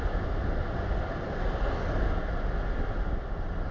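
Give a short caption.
Steady road and wind noise from a car driving along a town road.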